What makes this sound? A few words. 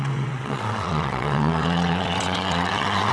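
semi truck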